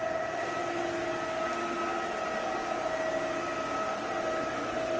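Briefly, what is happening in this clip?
Corded electric wet floor scrubber running steadily as it is pushed over a hardwood floor, a constant motor whine with a high hum above it.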